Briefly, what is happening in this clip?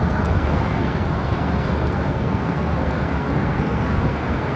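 Steady city traffic noise: a constant hum of road traffic with no distinct events.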